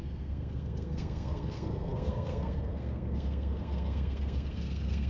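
Wind buffeting the microphone as a steady low rumble, with a few faint clicks.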